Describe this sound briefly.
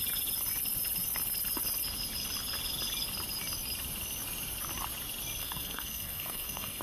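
Night insects chirping in steady, evenly repeated pulses, high-pitched.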